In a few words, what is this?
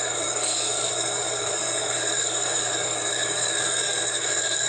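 metal scraping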